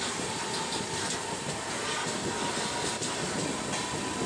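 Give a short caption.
Passenger train running along the track, heard from aboard: a steady rumble of wheels on rail.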